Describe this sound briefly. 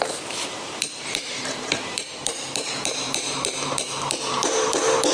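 Hammer tapping a screwdriver against a part on the rusty steel housing of an old starter motor to work it loose: a couple of single taps.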